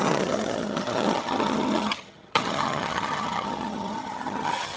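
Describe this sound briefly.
Skateboard wheels rolling over concrete and paved sidewalk.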